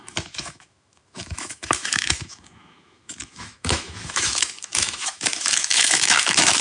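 Foil wrapper of a Panini Select football card pack crinkling and tearing open, starting about three and a half seconds in and loudest near the end. Before that, light taps of cards being handled and set down.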